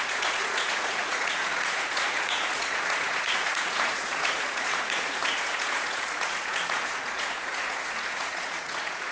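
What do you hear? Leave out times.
Audience applauding.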